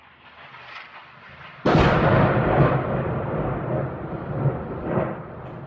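Shelling: a rushing sound builds for about two seconds, then a shell explodes with a sudden loud blast. Its rumbling echo fades over several seconds, with a few smaller bangs in the tail.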